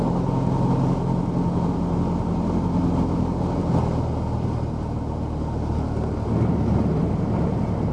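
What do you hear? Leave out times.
Cessna 172's piston engine and propeller droning at low power, heard inside the cabin together with airflow noise.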